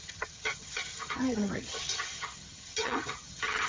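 Wooden chopsticks and metal tongs clicking, tapping and scraping against a pot and pieces of fried cod in broth, as the fish is moved and arranged. The taps are short and come at irregular intervals.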